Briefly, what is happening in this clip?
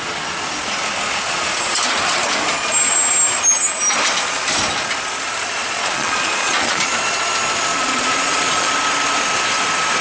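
A McNeilus rear-loading garbage truck running with its hydraulic packer working.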